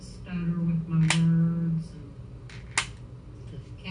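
Two sharp clicks, about a second in and again near three seconds, from cosmetics packaging being worked at and resisting opening. A woman's low wordless voice sounds under the first click.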